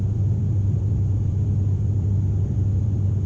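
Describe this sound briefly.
Steady cabin drone of an ATR turboprop airliner at climb power after takeoff.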